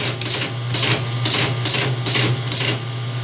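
Teletype Model 33 ASR printing characters one at a time as they arrive over its 20 mA current loop at 110 baud. There is a short clack for each letter, about ten in all at two or three a second, over the steady hum of its running motor.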